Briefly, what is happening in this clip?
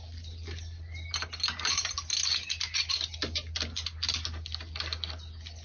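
Motorcycle drive chain clinking and rattling as its links are worked by hand onto the steel rear sprocket. It comes as irregular runs of sharp metallic clicks.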